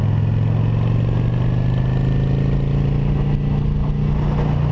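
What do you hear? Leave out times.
Motorcycle engine running while riding, its pitch rising and falling with the throttle.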